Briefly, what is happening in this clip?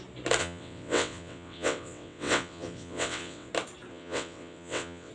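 Raw, uncooked Dinurado white rice being chewed close to the microphone.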